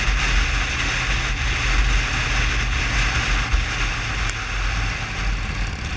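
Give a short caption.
Motorcycle riding at road speed, heard from the rider's on-board camera: the engine running steadily under a heavy rush of wind over the microphone, swelling and easing through the curves.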